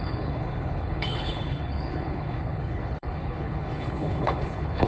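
A hand-held Diwali firecracker burning with sparks and smoke, a dud that fizzes rather than bursting properly, over steady street noise. Two sharp cracks come near the end, the second louder.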